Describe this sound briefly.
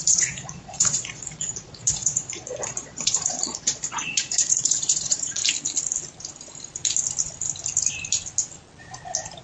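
Irregular light clicks, taps and scrapes of hand work, with a few sharper knocks.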